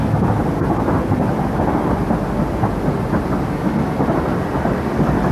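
Fireworks going off densely: many small bursts and crackles in quick succession, merging into a continuous rumble.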